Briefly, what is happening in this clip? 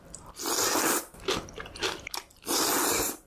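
Close-miked chewing of fresh napa cabbage kimchi (geotjeori) eaten with cold soybean noodles.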